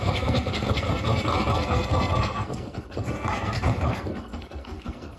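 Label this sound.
dog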